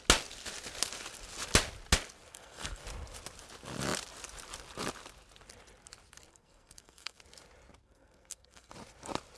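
Dry cut water reed rustling and crackling as a bundle of it is handled and tied, with several sharp snaps of stems in the first few seconds and softer rustling later.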